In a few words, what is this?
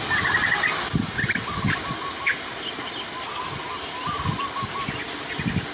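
insect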